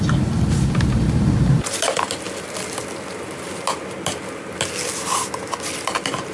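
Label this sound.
utensil in jar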